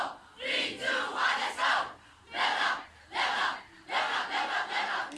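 A stand full of school pupils shouting a war cry in unison: loud short group shouts in a rhythm, about one a second with brief gaps between. Near the end a single rising tone sounds.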